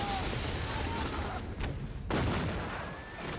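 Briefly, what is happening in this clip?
Battle gunfire with men shouting.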